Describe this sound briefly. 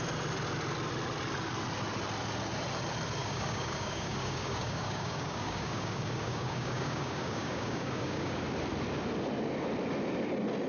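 English Electric Class 37 diesel locomotive, its V12 engine running loud and steady as it approaches and passes hauling coaches.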